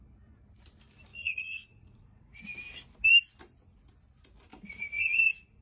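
Rainbow lorikeet giving short, high whistled chirps, four in all, the loudest a brief rising one about halfway through.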